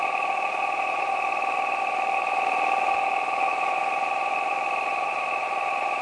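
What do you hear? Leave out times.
1946 Aeronca Champ's engine and propeller droning steadily in cruise flight, with no change in pitch or power.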